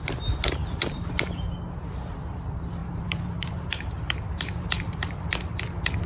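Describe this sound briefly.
Flintknapping.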